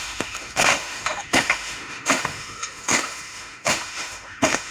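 Long-handled hoe scraping and chopping through dry leaves and soil in a steady rhythm, about seven strokes, one every three-quarters of a second.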